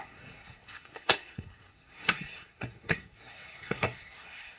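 A series of sharp clicks and knocks from small mower parts being handled and set down on a workbench, about seven in all, the loudest a little over a second in.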